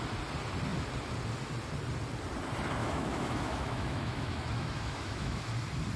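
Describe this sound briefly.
Small waves breaking and washing up a beach.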